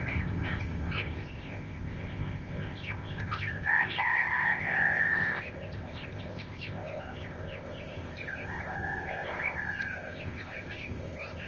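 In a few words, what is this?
rooster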